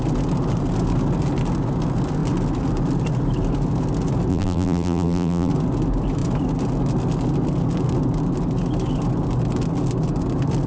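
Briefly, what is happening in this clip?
Car driving on the road: a steady low rumble of engine and tyre noise.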